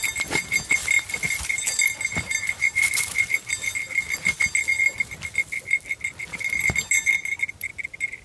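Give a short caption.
A basset hound digging into a burrow, scratching and scrabbling through dirt, twigs and pine straw in many short crackles and clicks.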